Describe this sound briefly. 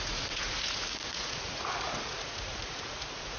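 Bone-in ribeye steak sizzling on a hot, oiled slate slab over a campfire, with sharp crackles from the fire and fat.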